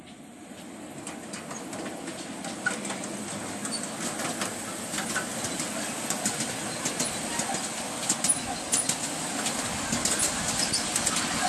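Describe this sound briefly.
Handmade ride-on miniature train running along its track.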